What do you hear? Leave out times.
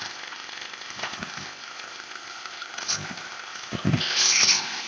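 Tractor engine running steadily, with several short, louder noisy bursts over it.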